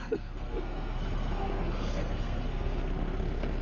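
Helium rushing out of a latex balloon's neck as a person sucks it in through the mouth: a steady hiss lasting about three seconds, over a low steady hum.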